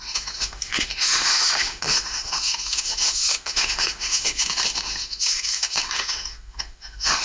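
Embossed cardstock being folded along its score lines and handled: crackling, rubbing paper noise with scattered sharp clicks, the loudest a little over half a second in.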